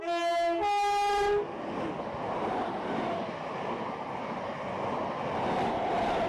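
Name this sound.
train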